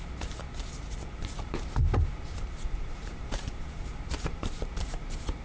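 A deck of oracle cards being shuffled by hand: a run of short card clicks and slides, with a low thump about one and a half seconds in and a denser stretch of shuffling after it.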